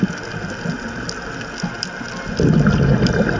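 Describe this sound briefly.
Scuba diver breathing through a regulator underwater.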